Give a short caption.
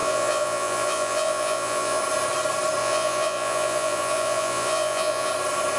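Milling machine cutting a slot with a T-slot cutter fed slowly, a steady whine in two tones under the hiss of a compressed-air blow gun clearing the chips.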